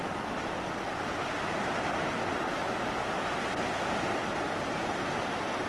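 Steady wash of small sea waves breaking on a sandy beach, with wind on the microphone.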